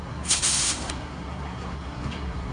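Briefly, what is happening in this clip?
Wire-feed (MIG) welder striking four short arcs, crackling tack welds on a thin steel 55-gallon drum.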